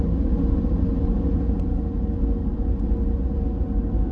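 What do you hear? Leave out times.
Car driving: a steady low engine and road-noise drone, with a faint hum that shifts pitch a few times.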